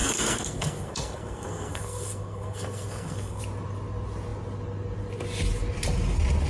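A sliding balcony screen door being opened: a short rolling swish, then a few sharp clicks of the frame. A low steady hum runs underneath, with a brief low rumble near the end.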